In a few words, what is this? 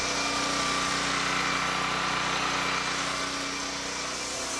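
engine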